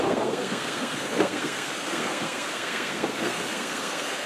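Wind buffeting the microphone over choppy river water: a steady rushing hiss with a few short gusts, the strongest about one and a half seconds in.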